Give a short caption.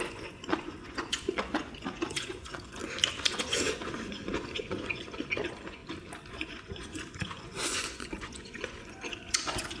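Close-miked eating sounds of several people: chewing and slurping mouthfuls, with chopsticks clicking against ceramic bowls and plates in irregular short clicks.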